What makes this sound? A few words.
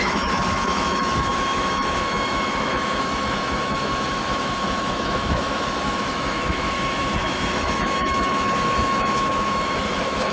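circular saw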